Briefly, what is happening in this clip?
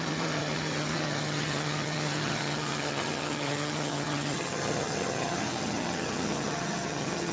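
2023 Nissan Z's 3.0-litre twin-turbo VR30 V6 running on a chassis dyno.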